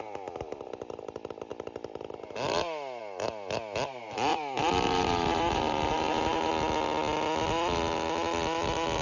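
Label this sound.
chainsaw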